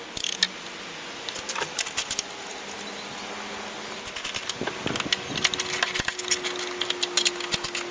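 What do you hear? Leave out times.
Scattered clicks, light taps and short rattles of hands working on a car engine's wiring harness connectors and hoses.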